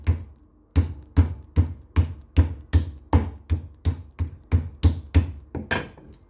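A meat tenderizer mallet pounding raw chicken breast on a wooden cutting board, about three heavy thuds a second, with a short pause about half a second in. The last few blows are weaker, and the pounding stops near the end. The chicken is being beaten flat to an even thickness so it cooks through tender.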